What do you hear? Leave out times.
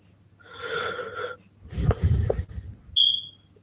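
A man breathing close to a microphone.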